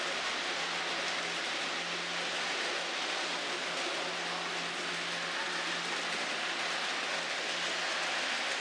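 HO-scale model trains running on the layout: a steady rushing rumble of small wheels rolling on metal rails, with a faint low motor hum.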